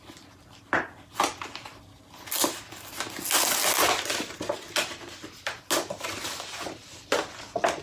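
Packaging crinkling and rustling in irregular bursts as a small rug is unwrapped and pulled out, loudest about halfway through.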